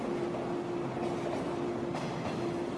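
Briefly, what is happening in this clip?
Bonnet-nosed JNR limited express electric train rolling along a station platform, with wheels clacking over the rail joints.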